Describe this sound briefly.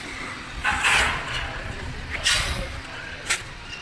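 Hatchback tailgate of a 2010 Holden Barina being handled open.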